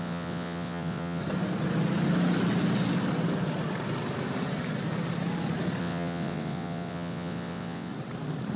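A line of vintage Harley-Davidson V-twin motorcycles riding slowly past at close range, their engines running loud and steady, loudest about two and a half seconds in and easing off a little in the last few seconds.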